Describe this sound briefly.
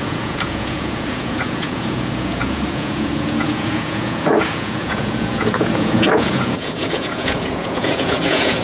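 Handwriting on paper.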